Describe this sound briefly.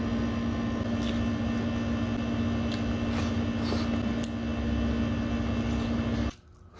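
Loud, steady air-conditioner hum with a low drone, over close-miked chewing and mouth clicks.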